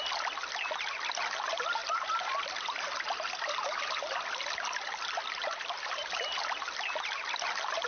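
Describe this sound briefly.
Shallow stream trickling and gurgling over rocks, a steady babble of running water.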